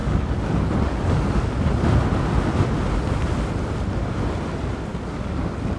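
Wind buffeting the microphone: a rushing, rumbling noise that swells and eases in gusts.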